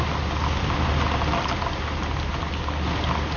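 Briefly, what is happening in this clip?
Heavy rain pouring in a thunderstorm.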